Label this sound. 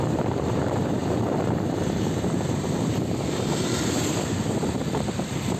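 car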